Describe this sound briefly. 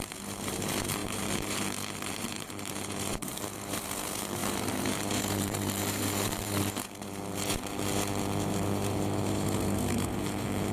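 Portazap 4400 high-voltage wasp zapper arcing through a paper wasp nest: a steady electrical hum under dense, irregular crackling and snapping of sparks as the nest burns.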